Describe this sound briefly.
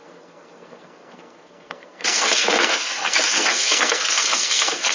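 Water running from a kitchen tap into a stainless steel sink while raw goat meat is washed by hand.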